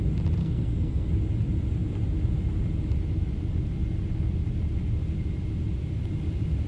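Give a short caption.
Steady low rumble of engine and airflow noise inside the cabin of a Boeing 777 with GE90 engines on final approach, heard from a window seat beside the engine.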